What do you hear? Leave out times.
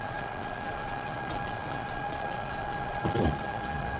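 A steady high-pitched electrical-sounding whine over faint room hiss.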